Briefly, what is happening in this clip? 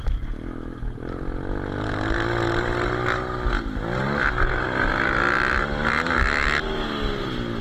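Pit bike's small single-cylinder engine under hard riding.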